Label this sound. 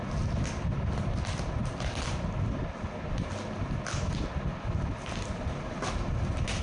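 plastic wrap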